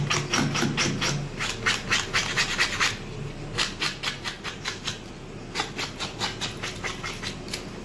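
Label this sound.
scraping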